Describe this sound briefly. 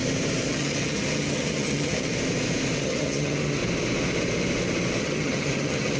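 Kobelco excavator's diesel engine running steadily as its arm and bucket are lowered onto the trailer deck.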